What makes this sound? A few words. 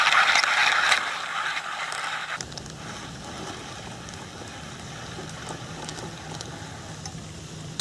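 rustle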